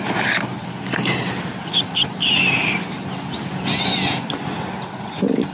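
Gray catbird calling, with a short falling cat-like mew about two seconds in and another call about three and a half seconds in.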